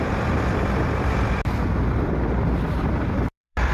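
Steady noise of a motorboat under way in choppy water: a low engine rumble with wind buffeting the microphone and water rushing past the hull. It drops out briefly near the end.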